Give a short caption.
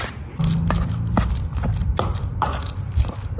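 Food preparation with kitchen utensils: irregular sharp knocks and clinks, over a low rumble that comes and goes.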